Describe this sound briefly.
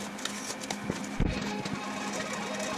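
Cardboard template sheets being slid, flexed and set down on a steel workbench: scattered scrapes and light taps.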